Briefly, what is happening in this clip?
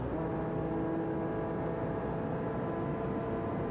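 Modified Porsche 997 GT3 RS Mk2's naturally aspirated 3.8-litre flat-six, heard from inside the cabin under hard acceleration on track. Its note climbs in pitch through the gears.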